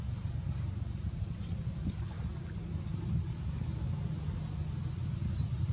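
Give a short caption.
A monkey splashing into and through pond water.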